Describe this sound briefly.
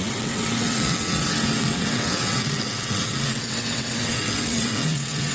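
Small gas engine of lawn-care power equipment running steadily.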